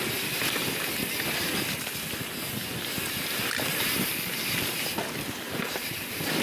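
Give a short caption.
Wind rushing over an action camera's microphone while a YT Jeffsy mountain bike rolls fast down a dirt trail. Its tyres run on the ground and the bike rattles with many small knocks and clicks.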